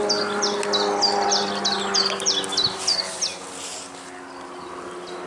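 A flying insect buzzing with a steady drone that slowly shifts in pitch. Over it, a small bird sings a run of quick, repeated high chirps in the first half and again near the end.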